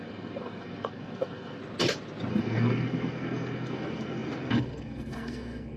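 Telehandler running, heard from the cab: a steady engine noise with a sharp click about two seconds in, then a steady low hum for about two seconds.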